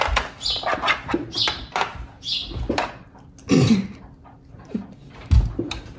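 Capuchin monkey giving short, high squeaky calls that slide downward, repeated roughly once a second.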